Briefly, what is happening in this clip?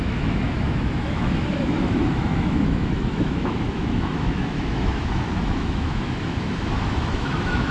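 Ocean surf breaking and washing up on a sandy beach, mixed with wind buffeting the action camera's microphone.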